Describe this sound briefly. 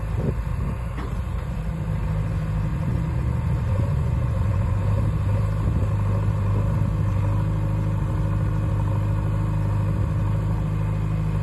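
Diesel engines of a JCB 3DX backhoe loader and a Mahindra 575 DI tractor running steadily at low revs while the backhoe loads mud into the tractor's trolley.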